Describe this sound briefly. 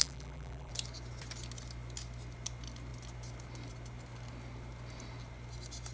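Plastic parts of a 1/12 scale model motorcycle frame and engine being handled and pressed together by hand: a scatter of light clicks and small rustles.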